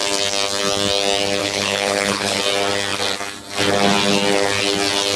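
Handheld laser rust-removal head buzzing steadily with a hiss as it strips rust from cast iron. It cuts out briefly about three seconds in, then starts again.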